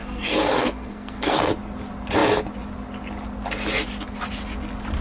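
Three loud slurps as a mouthful of black-bean-sauce noodles (jjajangmyeon) is sucked in, each a short airy hiss, about a second apart; only faint sounds follow.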